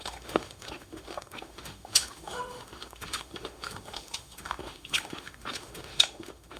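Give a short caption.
Crisp fried chicken breading crunching as it is bitten and chewed, in many sharp, irregular crackles.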